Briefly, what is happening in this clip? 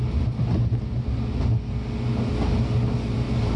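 103 series electric train running steadily, heard from inside the passenger car: a continuous rumble of wheels on rail under a steady low hum.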